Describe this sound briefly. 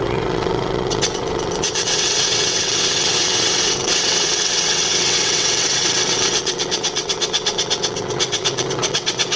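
Small metal lathe running steadily, turning a cast iron cylinder cover held in its three-jaw chuck.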